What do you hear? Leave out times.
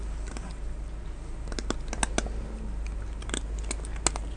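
Several cats eating dry kibble from a plastic bowl: irregular small crunches and clicks of chewing and of kibble knocking in the bowl.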